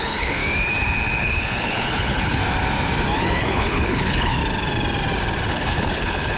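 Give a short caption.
1/8-scale RC truggy's electric motor and drivetrain whining, the pitch rising and falling over and over with the throttle, over a steady rumble of the tyres on tarmac.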